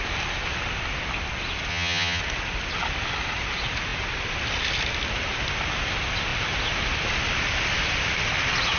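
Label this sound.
eel trap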